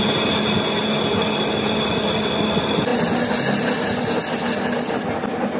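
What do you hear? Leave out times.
Machine tool cutting metal on a compressor crankshaft: a steady, loud machining noise with high-pitched whines.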